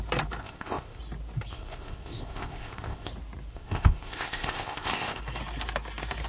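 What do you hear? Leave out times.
Hands tucking a dashcam power cable into the gap between the car's headliner and windshield: irregular clicks, taps and rustling of cable against plastic trim.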